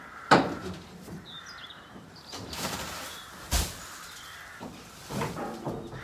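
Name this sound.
straw bale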